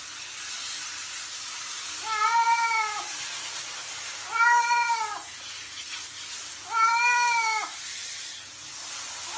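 A cat meowing four times, about every two and a half seconds; each meow is a drawn-out call that rises and then falls in pitch, over a faint steady hiss.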